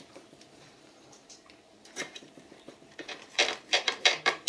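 Knife and fork cutting gammon steak on a metal platter: a couple of single clinks, then from about three seconds in a quick run of knife strokes scraping against the plate, about five a second.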